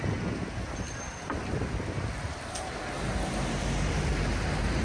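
Road traffic on a busy city street: motor vehicles running past with a steady low rumble, which grows louder through the second half. One short sharp click about one and a half seconds in.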